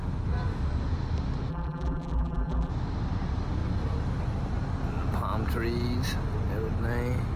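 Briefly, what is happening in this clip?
Steady road and traffic noise heard from a moving open-top tour bus.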